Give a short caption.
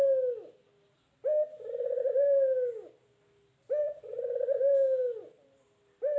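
Male ringneck dove (puter) cooing in a steady series.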